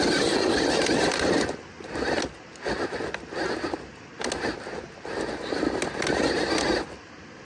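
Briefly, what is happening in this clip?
Axial SCX6 1/6-scale RC rock crawler's electric motor and geared drivetrain whirring as it crawls over rock, with many small clicks and crunches from the tyres and loose stones.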